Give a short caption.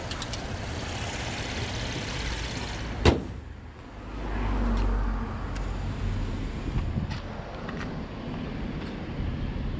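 Urban street traffic going by.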